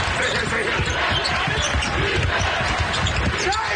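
Live basketball court sound in an arena: a basketball bouncing on the hardwood floor and sneakers squeaking, over a steady crowd murmur.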